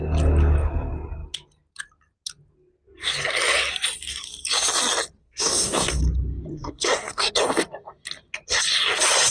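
Mouth sounds of a person biting, tearing and chewing boiled chicken on the bone, in loud bursts of one to two seconds with a short pause about one and a half seconds in.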